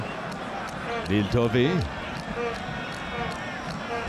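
A man's voice, the match commentator, speaks briefly about a second in, over a steady hum of stadium crowd noise.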